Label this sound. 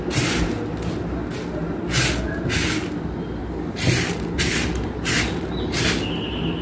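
grain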